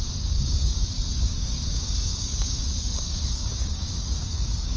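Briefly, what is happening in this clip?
Insects droning.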